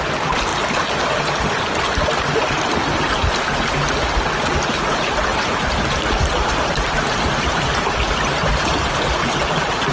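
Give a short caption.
Creek water flowing, a faint, steady rush.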